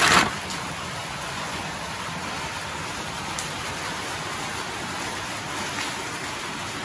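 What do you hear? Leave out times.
Steady hiss of rain.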